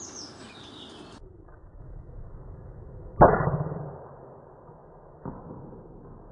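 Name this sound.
air rifle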